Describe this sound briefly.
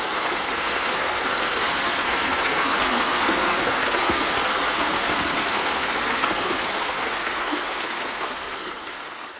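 Steady rush of water from sheer-descent water features spilling off a raised pool wall into a pool.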